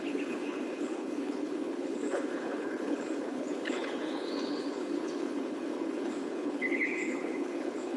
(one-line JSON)
{"title": "Mikisew Provincial Park, Ontario, Canada - Beaver pond ambience", "date": "2016-07-20 20:30:00", "description": "Pond ambience including several beaver tail warning slaps. Frogs interject. A sawyer beetle larva is chewing away on a log nearby. Telinga stereo parabolic microphone with Tascam DR-680mkII recorder.", "latitude": "45.82", "longitude": "-79.52", "altitude": "369", "timezone": "America/Toronto"}